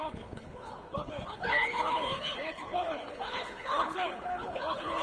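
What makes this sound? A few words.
voices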